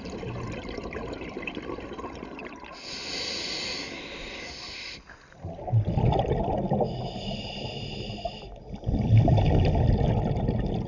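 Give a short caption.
Scuba diver breathing through a regulator underwater: several short hissing inhalations through the demand valve alternate with louder, low bubbling exhalations.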